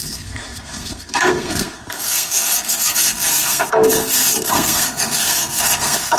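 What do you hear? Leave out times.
Nylon bristle brush scrubbing between the tubes of an NTI TX-151 condensing boiler's heat exchanger, loosening dust and deposits. A scratchy rasping in repeated back-and-forth strokes.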